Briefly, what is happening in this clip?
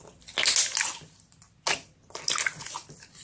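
Glossy slime being squeezed, stretched and folded by hand.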